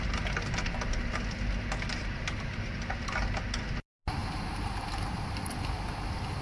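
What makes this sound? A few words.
rain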